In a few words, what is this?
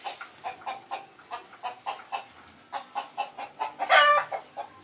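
chicken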